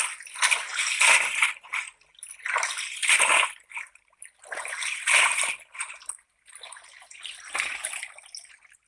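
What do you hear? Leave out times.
Shallow water splashing and sloshing as fish thrash in a cast net being gathered in and lifted out.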